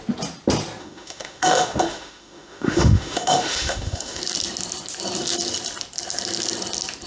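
Spiked metal hand roller rolled over a heat-shrunk plastic post sleeve, pressing it flat onto the bitumen sealant underneath: a few sharp clicks and knocks, a low thump about two and a half seconds in, then a steady crackly rasp as it rolls back and forth.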